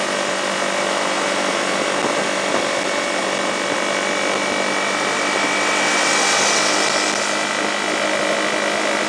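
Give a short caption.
Motorcycle engine running at a steady cruising speed under wind and road noise, with an even drone that holds one pitch.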